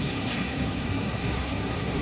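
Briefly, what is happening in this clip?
Onions, green chillies and tomatoes sizzling in oil in a metal kadhai.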